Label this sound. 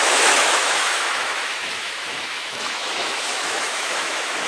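outdoor ambience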